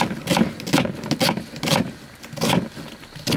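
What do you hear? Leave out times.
Knife chopping vegetables.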